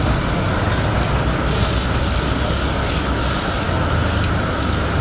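Steady noise of gas burners running under small pans, with beef sizzling in them.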